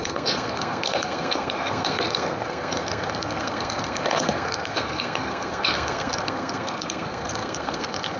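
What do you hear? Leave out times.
Steady hiss with scattered crackles and clicks at irregular intervals.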